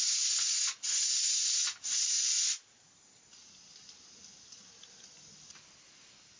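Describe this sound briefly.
Hissing from food cooking in a pot, with utensil clicks and knocks.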